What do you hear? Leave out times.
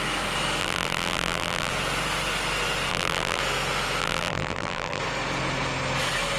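Case 1085B Cruz Air wheel excavator's Detroit six-cylinder turbo diesel running steadily as the machine moves, its pitch shifting a few times.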